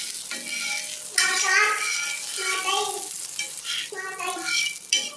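Butter sizzling and bubbling as it melts on a hot dosa tawa, while a spatula scrapes and spreads it across the griddle.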